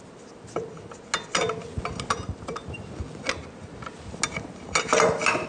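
Scattered light metallic clicks and clinks as a Kawasaki KLR650's front brake caliper, fitted with new pads, is worked back over the disc and onto its fork mount. The loudest is a quick cluster of clinks about four and a half seconds in.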